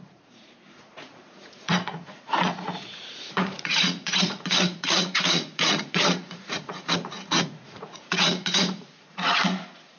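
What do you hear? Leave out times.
Farrier's flat hoof rasp filing the wall of a freshly shod horse's hoof on a hoof stand.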